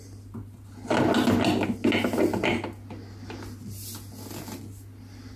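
Mini Moka espresso machine's metal portafilter being pushed up into the group head and twisted to lock: a quick run of clicks, scrapes and knocks lasting about two seconds, starting about a second in.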